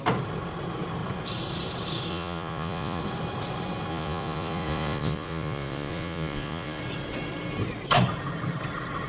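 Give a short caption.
Metal lathe running with the steady hum of its motor and gearing while turning a small brass part.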